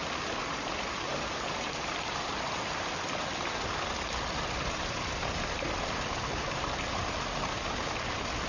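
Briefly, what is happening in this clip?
Steady rushing, splashing water on a pool's surface, with a few brief faint knocks.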